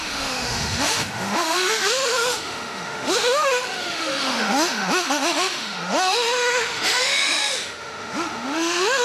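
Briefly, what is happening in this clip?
Losi 8ight 1/8-scale nitro RC buggy's small two-stroke glow engine, high-pitched, revving up and down again and again as it is driven hard on a dirt track, the pitch rising on the throttle and falling off into corners and over jumps.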